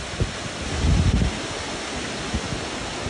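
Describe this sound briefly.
Wind buffeting the microphone over a steady rush of ocean surf.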